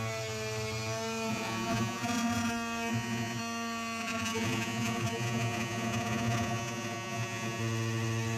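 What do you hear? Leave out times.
An electric oscillating multi-tool buzzing as it scrapes old material off a boat hull floor.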